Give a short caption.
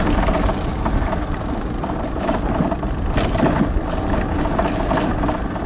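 Motorcycle engine running steadily at low speed on a gravel road, with tyre noise and scattered small clicks from the loose surface.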